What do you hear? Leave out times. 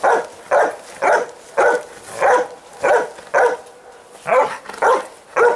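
Search-and-rescue dog barking repeatedly at a stack of concrete blocks: a couple of barks, a short pause.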